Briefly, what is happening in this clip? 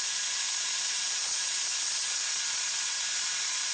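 Oats pouring from the fill auger into the grain tank of a John Deere T670i combine harvester: a steady hiss of falling grain, with a steady high whine from the running machinery.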